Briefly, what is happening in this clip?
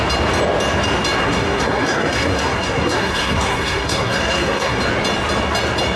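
Loaded freight train of covered hopper cars rolling slowly past: steel wheels on the rails make a continuous, steady rolling rumble, with a few faint steady high-pitched tones over it.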